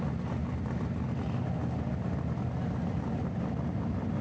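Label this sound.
car burnout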